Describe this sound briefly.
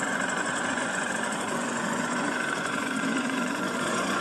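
Tow boat's engine idling.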